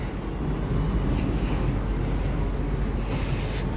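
Steady low rumble of outdoor street noise, with a few faint knocks about a second in and again near the end.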